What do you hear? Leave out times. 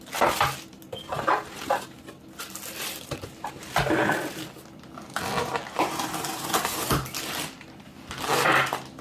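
Unpacking a Hamilton Beach food processor: a cardboard box handled and its tape slit with a knife, and plastic-wrapped bowl and parts rustling as they are lifted out and set down on a table. Irregular sharp knocks and clatters throughout.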